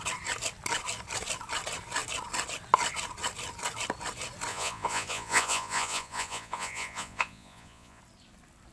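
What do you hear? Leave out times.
Rapid, rhythmic scraping as a hand rubs and grinds spice seeds against the rough inside of an unglazed clay bowl.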